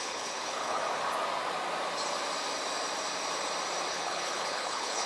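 Radio-controlled model construction machines working: a steady whirring of their electric drive motors, with a thin high-pitched whine that comes in about two seconds in.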